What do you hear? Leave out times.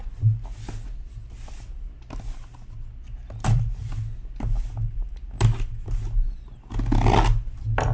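Cardboard shipping case being cut and torn open by hand.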